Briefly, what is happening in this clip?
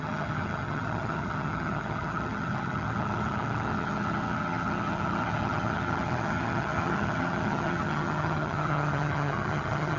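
Diesel engine of a wheel loader running steadily.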